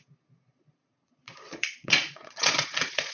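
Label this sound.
card pack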